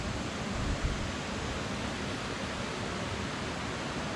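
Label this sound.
waterfall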